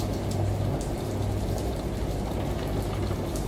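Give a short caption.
Front-loading washing machine on its wash cycle: water sloshing as the drum tumbles the laundry, over a low motor hum that pulses evenly.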